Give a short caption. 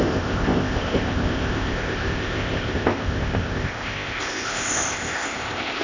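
Diesel multiple unit's diesel engines running with a steady low throb.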